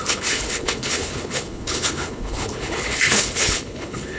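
Rustling and scratching of a thin protective wrap as a portable monitor is slid out of it and handled, with a louder rustle about three seconds in.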